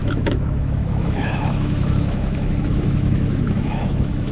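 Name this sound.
boat motor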